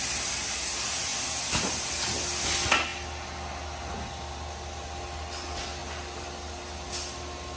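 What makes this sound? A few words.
industrial machine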